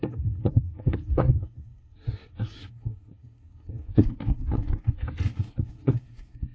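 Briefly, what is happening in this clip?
Barn owls and their owlets flapping and shuffling in a nest box.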